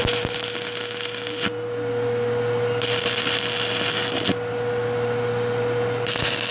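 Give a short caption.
Stick arc welding on steel square tubing.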